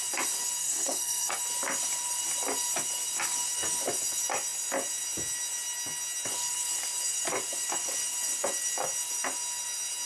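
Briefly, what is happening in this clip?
Hexapod robot's servos whining with a steady high-pitched hum of several tones as it moves a pen over paper.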